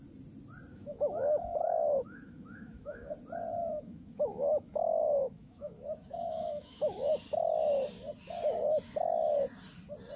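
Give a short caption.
Doves cooing in quick runs of short coos.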